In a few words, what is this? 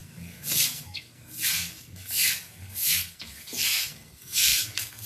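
footsteps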